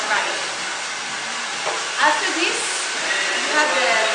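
Steady rushing blow of a salon hair dryer running, with women's conversation heard over it.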